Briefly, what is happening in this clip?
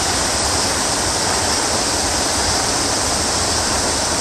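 Steady rushing background noise.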